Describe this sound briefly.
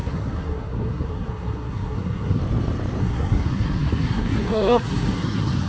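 Steady engine and road rumble of a motorcycle ride, with wind on the microphone.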